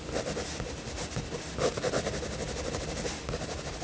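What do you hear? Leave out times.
Mechanical pencil scratching on sketchbook paper in runs of quick back-and-forth hatching strokes, with short pauses between runs.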